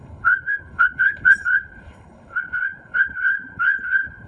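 A person whistling to call a dog: quick, short, high notes that each flick upward, in two runs of about six or seven notes with a short pause between.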